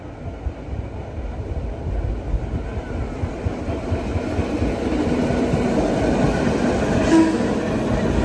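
Vintage subway train running on the rails, growing steadily louder, with a brief sharp sound about seven seconds in.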